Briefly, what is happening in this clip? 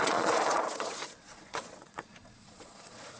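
Sailrite LSZ1 zigzag walking-foot sewing machine stitching through sail panel material in several runs.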